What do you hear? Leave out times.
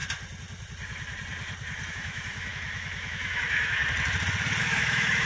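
ATV engine running under load while it pushes snow with a front plough blade, a steady low throb.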